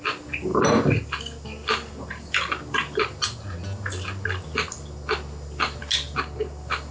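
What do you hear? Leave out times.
Close-miked eating sounds: chewing Chapagetti black-bean noodles and green onion kimchi, a dense run of wet smacks and clicks.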